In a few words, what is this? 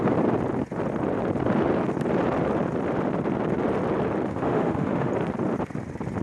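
rushing noise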